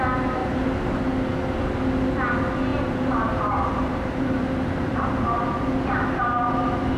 Kaohsiung Station - train
Before starting the train noise, Train traveling through, Sony ECM-MS907, Sony Hi-MD MZ-RH1
高雄市 (Kaohsiung City), 中華民國, February 2012